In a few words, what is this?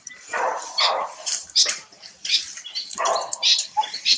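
animal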